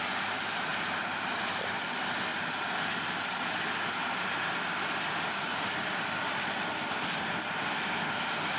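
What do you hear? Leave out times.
Massey Ferguson 6190 tractor pulling a Welger AP830 small square baler through straw: a steady, loud mix of engine and baler machinery noise.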